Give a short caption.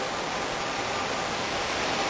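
Heavy thunderstorm downpour with strong wind: a steady, dense rush of rain.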